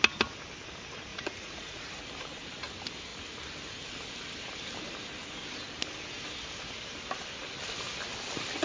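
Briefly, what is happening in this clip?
Pointed-gourd curry in coconut milk simmering and sizzling in a metal karahi: a steady hiss with occasional sharp clicks.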